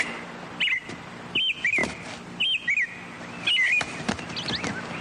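Bird chirping: short, twisting calls repeating about once a second, growing weaker near the end, with a couple of sharp ticks.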